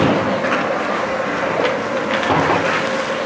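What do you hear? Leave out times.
Ice hockey skates scraping and carving on the ice, with sharp clacks of sticks and puck, over a steady hum in the rink.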